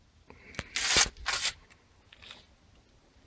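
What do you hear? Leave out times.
Caulking gun squeezing out a bead of Sikaflex-291 sealant along an aluminium window frame. Mostly quiet with faint handling ticks.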